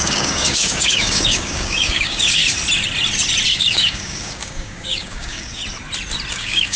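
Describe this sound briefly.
A flock of budgerigars chirping and chattering continuously.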